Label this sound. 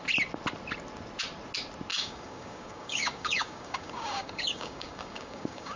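budgerigar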